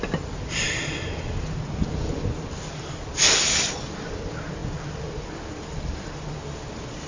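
Carniolan honeybees buzzing steadily around an opened top-bar hive, with one short, loud hiss about three seconds in and a fainter brief hiss a couple of seconds before it.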